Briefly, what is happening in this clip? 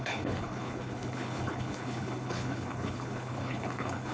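Fish curry gravy boiling in a nonstick pan, with scattered sharp pops and clicks and the occasional knock of a wooden spoon against the pan, over a steady low hum.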